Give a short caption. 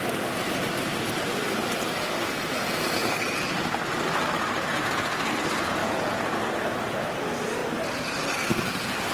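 Tri-ang model trains running fast along the layout's track, a steady rolling noise of wheels on rail.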